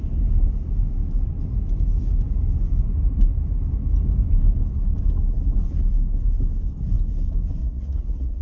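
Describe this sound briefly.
Steady low road rumble heard from inside the cabin of a moving 2009 Honda CR-V LX, with scattered light ticks and knocks. The car has a rear-end rattle and knock that new struts, strut mounts, bushings, sway-bar links and a differential mount have not cured.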